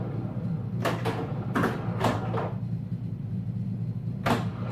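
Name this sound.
pinball machine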